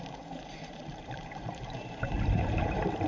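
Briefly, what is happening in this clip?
Scuba regulator breathing heard underwater.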